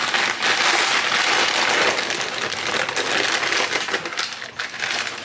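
Plastic packet of dry bihon rice noodles crinkling and crackling loudly as it is squeezed and twisted in the hands, with the brittle noodles inside crunching.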